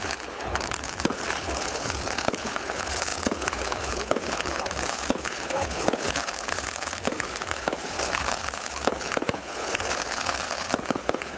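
Aerial fireworks going off: a dense, irregular run of sharp bangs and crackles, several a second, over a continuous low rumble.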